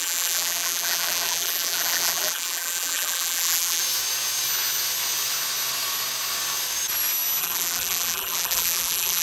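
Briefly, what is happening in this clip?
Angle grinder with a thin abrasive cut-off disc cutting through a steel I-beam flange.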